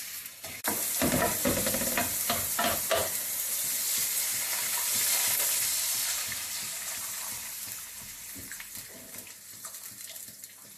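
Tomato passata poured from a bottle into hot olive oil and sliced onion in a frying pan: a gentle frying hiss turns into a sudden loud sizzle about half a second in, with a few sharp knocks as it pours. The sizzle then dies down slowly as the sauce is stirred with a wooden spoon.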